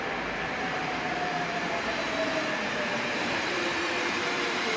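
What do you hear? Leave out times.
Tatra T6A5 tram slowing to a stop: its electric traction drive whines in a pitch that falls steadily as the tram loses speed.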